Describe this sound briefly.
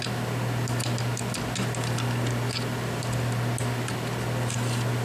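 Small, irregular clicks and ticks of a precision screwdriver bit working tiny screws out of a computer mouse's circuit board, with plastic parts of the mouse being handled. A steady low hum runs underneath.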